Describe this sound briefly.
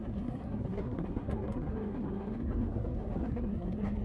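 Rail bike rolling along steel railway track, its wheels giving a loud, steady rumble on the rails, with wind buffeting the microphone.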